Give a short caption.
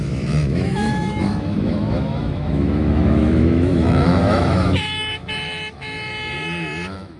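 Several racing quad bikes' engines revving hard, their pitch rising and falling with throttle and gear changes.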